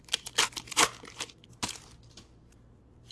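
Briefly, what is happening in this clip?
Trading card packs being torn open and cards handled: irregular crinkling and sharp clicks in several bursts.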